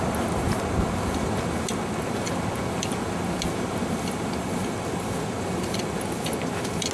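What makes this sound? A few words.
ambient noise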